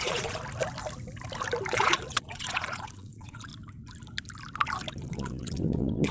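Water trickling and sloshing around people wading neck-deep in a muddy pond, with a few small splashes in the first half.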